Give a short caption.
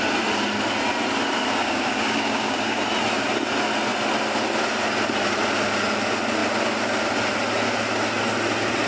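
An XCMG motor grader's diesel engine running as the machine grades the gravel roadbed.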